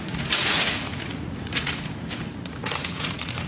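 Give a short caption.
A glossy magazine sheet crinkling and rustling as it is pressed into wet spray paint and peeled back up to make a rock texture, in several bursts.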